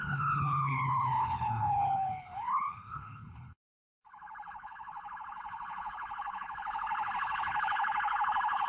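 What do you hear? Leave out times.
Emergency vehicle sirens: a fast yelp and a slower rising-and-falling wail sounding together, growing louder over engine noise.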